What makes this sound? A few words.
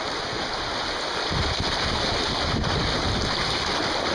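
river rapids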